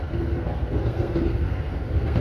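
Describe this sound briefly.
E233-series electric commuter train running at speed, heard from inside the driver's cab: a steady low rumble with a faint hum and a few sharp clicks.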